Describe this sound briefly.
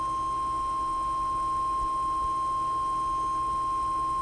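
Kudo3D Titan 1 resin printer's Z-axis stepper motor whining at one steady high pitch as it slowly lifts the build plate off the vat floor.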